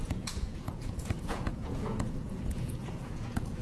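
Irregular clicks and taps of a stylus on a tablet screen as a short heading is handwritten and underlined, over low background room noise.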